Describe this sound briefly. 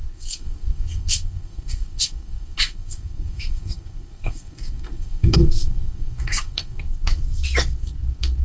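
A stack of 1983 Fleer baseball cards being thumbed through and shuffled by hand: a string of light papery clicks and slides of card on card.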